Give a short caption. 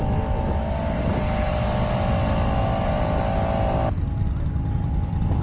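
A small engine running steadily with a low rumble.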